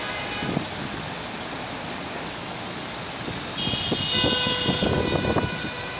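Wind gusting on the microphone over a steady outdoor rumble. About three and a half seconds in, the high whine of an arriving jet airliner's engines comes in as several steady tones and holds.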